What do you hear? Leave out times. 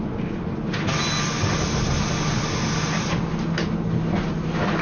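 Inside a city bus on the move: steady engine and road noise with a low hum and scattered small rattles.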